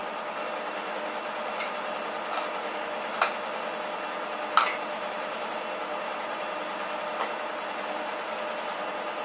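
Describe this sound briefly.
A Shar-Pei puppy crunching a raw chicken rib bone.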